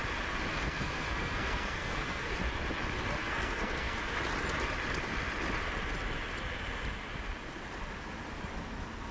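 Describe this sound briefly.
Wind buffeting the camera microphone and tyre rumble from an electric scooter riding along a city street, with car traffic around.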